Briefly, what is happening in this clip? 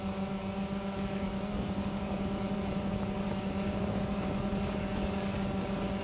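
DJI Phantom quadcopter's motors and propellers whirring steadily in flight, heard right at the airframe from the onboard camera.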